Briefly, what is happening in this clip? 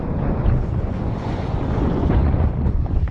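Strong wind buffeting the microphone of a camera on a Scow Moth sailing dinghy under way, over water rushing and splashing along the hull. A steady loud rumble.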